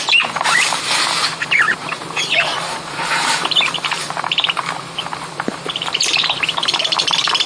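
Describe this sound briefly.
A colony of budgerigars chattering and chirping, with many short overlapping calls.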